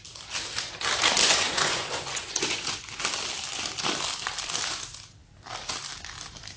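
Clear plastic packaging bags crinkling and rustling as bagged accessory cables and a small antenna are handled, easing off briefly about five seconds in.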